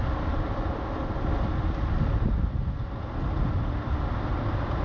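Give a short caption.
Scania R580's V8 diesel engine running at low speed, its pitch slowly rising and falling as the truck and trailer manoeuvre to turn around, with a few brief sharp hisses scattered through.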